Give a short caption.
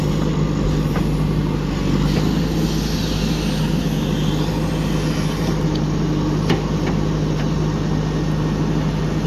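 JCB 3DX backhoe loader's diesel engine running steadily under load while the backhoe digs and swings.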